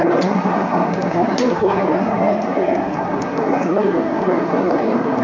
Mai Mai traditional healing market, at the braai stalls
A Winter day soundscape at the braai (bbq) stalls, next to the market of traditional healers (witch doctors): cooking fires, discussions over lunch, etc
South Africa, 5 July 2011, ~13:00